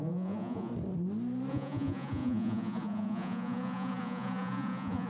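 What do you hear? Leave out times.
A BMW E30 M3 Group A rally car's S14 2.3-litre four-cylinder engine, loud at racing revs.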